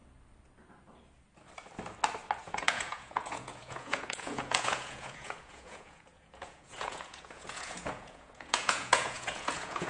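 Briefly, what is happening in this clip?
Cardboard toy box being pried and torn open by hand.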